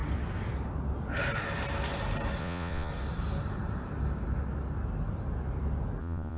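Room tone with a steady low rumble, broken by a brief hiss about a second in that lasts just over a second; a few faint ticks follow.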